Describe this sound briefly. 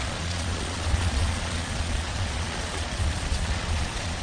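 Heavy rain pouring down during a thunderstorm, a steady hiss over a constant low rumble.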